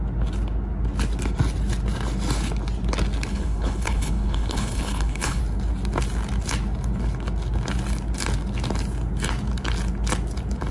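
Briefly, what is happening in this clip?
Handmade paper squishies, glossy tape-covered paper with stuffing, being squeezed and squished in the hands, crinkling with many sharp irregular crackles.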